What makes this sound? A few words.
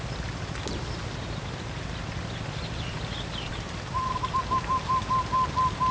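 bird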